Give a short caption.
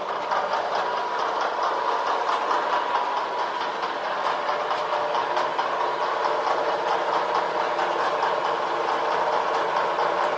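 Vertical milling machine running a long end mill through a side cut on a metal locomotive frame part: a steady cutting sound with fine rapid chatter and a steady whine.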